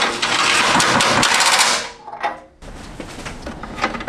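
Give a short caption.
Steel front core support panel being handled and bolted onto the car's chassis rails.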